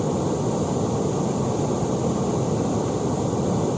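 Floodwater pouring over a small concrete checkdam and churning in the pool below: a steady, heavy rush of water.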